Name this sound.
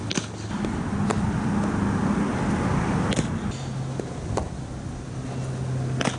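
softball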